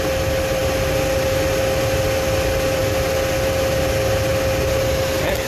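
Circuit tester's steady ground-signal tone, which the mechanic says is coming from his own finger on the probe rather than a real ground; it cuts off about five seconds in. Under it runs the steady rush of the van's electric cooling fans.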